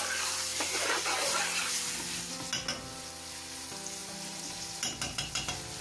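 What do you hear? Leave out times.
Chopped onions sizzling in hot oil in an aluminium pot over high heat, while a metal spoon stirs them, scraping through the onions and knocking against the sides of the pot several times.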